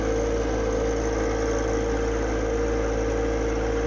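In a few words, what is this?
tractor engine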